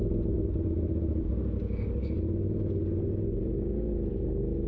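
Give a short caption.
Side-by-side UTV engine running steadily while driving a dirt trail.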